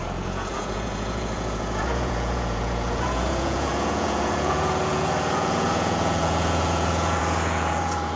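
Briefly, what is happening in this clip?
Knocks and clicks as the operator climbs into the tractor cab.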